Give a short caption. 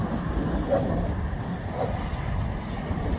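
Gusty wind rushing past and buffeting the microphone, a steady, mostly low-pitched noise with no clear breaks.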